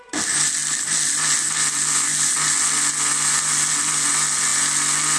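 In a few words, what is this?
mixer grinder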